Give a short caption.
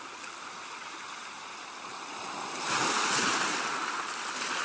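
Small, calm sea waves breaking on a sandy beach and washing back.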